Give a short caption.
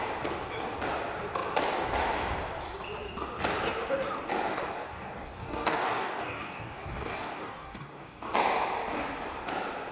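Squash rally.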